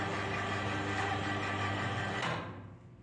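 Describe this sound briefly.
Tsepon Master profile pipe bender's electric drive motor and chain-driven rollers running with a steady hum while rolling square steel tube.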